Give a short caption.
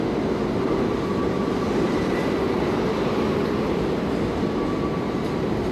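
R32 subway train pulling out and running off into the tunnel: a steady rumble of steel wheels on the rails, slowly fading, with wheel squeal whistling in and out throughout and a few sharp clicks from the track.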